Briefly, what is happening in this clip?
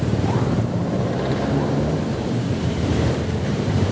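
Motorcycle engine running steadily as it is ridden through city traffic.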